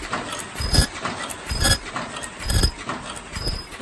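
Automatic disposable face-mask machine running at its ear-loop welding station: a regular mechanical cycle of a low thud with a sharp click on top, repeating a little faster than once a second, five times here.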